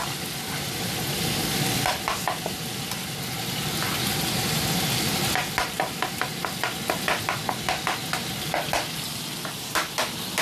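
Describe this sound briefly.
Ground beef sizzling in a frying pan while a spoon chops and stirs it.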